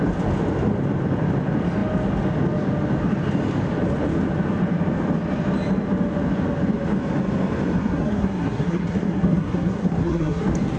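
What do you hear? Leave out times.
Cabin sound of a ČKD Tatra KT8D5R.N2 tram under way: a steady rumble of steel wheels on rail with scattered clicks and clatter from the track.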